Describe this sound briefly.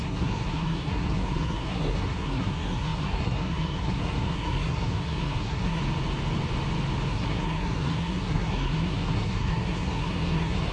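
Helicopter running steadily, a loud unbroken low drone with a fainter steady higher hum over it.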